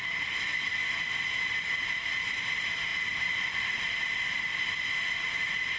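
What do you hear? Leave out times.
Jet turbines running at idle, giving a steady, high-pitched whine that holds unchanged throughout.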